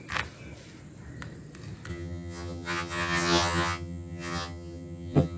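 A hand raking and crumbling dry, grainy red dirt in a bowl: gritty scraping and crunching in short strokes, with a longer scrape a little past halfway and a single sharp thump near the end.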